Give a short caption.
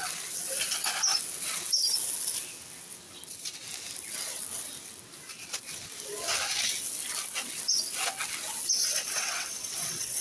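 Hands crumbling and sifting dry, gritty sand-cement with small white stones, the grains pouring and pattering onto a heap of sand in irregular bursts of crunchy rustling.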